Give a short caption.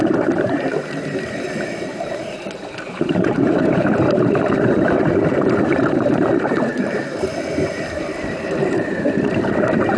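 Scuba diver breathing through a regulator underwater.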